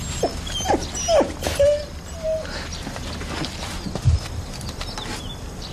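A dog whimpering: three short falling yelps about half a second in, then two brief level whines. A dull low thud follows a couple of seconds later.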